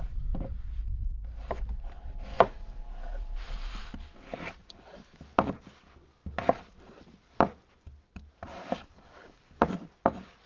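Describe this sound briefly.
Food being prepared on a wooden cutting board: scattered knocks and taps of a knife and vegetables being handled and cut.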